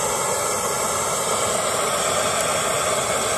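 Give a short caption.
Handheld gas torch burning with a steady, loud hiss as its flame is blasted into wood chunks to light a fire.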